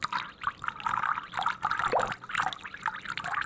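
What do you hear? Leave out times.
Water dripping in a run of short separate drips.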